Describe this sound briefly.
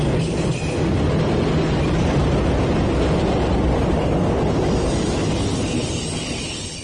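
A long freight train of enclosed autorack cars rolling past at track side: steady noise of steel wheels on the rails and the cars rattling.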